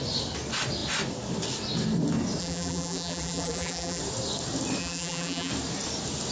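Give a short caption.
Light clatter and scraping of kitchen utensils on a tawa as a paratha is cooked.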